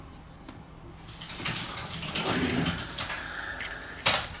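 Small hand tools working on smartphone parts: a click, then a couple of seconds of scraping and handling with a brief squeak, ending in a sharp click.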